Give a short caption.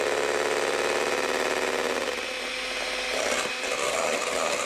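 Electric hand mixer running steadily, its beaters whirring through egg whites in a stainless steel bowl, whipping them toward a stiff meringue.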